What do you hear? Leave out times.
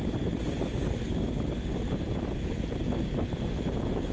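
Steady low rumble of wind buffeting the microphone, with water noise mixed in.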